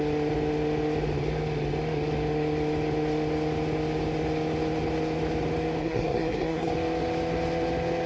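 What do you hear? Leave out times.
Suzuki Carry DA63T mini truck's engine running at held, raised revs.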